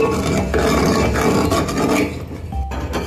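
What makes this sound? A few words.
ladle stirring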